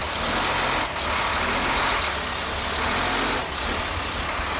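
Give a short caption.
HIMARS rocket-launcher truck's diesel engine running as it is driven slowly up the cargo ramp of a C-130J Super Hercules.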